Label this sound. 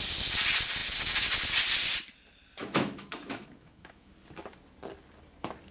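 compressed air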